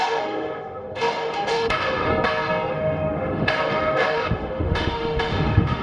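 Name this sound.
church bell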